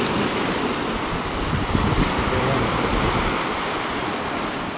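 Baltic Sea surf washing steadily onto a sandy beach, with wind gusting on the microphone.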